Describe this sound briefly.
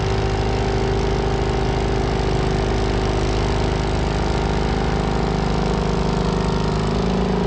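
Gasoline engine of a 1987 Maulding Model 680 asphalt paver running steadily, its pitch wavering only slightly.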